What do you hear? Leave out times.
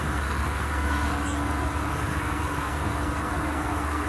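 Steady low hum of a distant engine.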